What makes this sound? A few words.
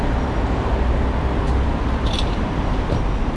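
traffic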